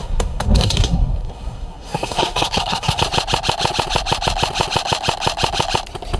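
Airsoft rifle firing a long full-auto burst, about a dozen shots a second, over the whine of its electric gearbox cycling. The burst starts about one and a half seconds in and lasts about four seconds.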